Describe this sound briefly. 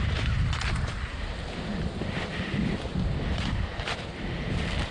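Wind buffeting the microphone with a steady low rumble, over footsteps crunching through dry leaves and patchy snow as someone walks up a wooded slope.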